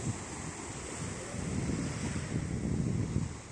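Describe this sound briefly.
Small sea waves washing onto a stony shore, with wind gusting against the microphone.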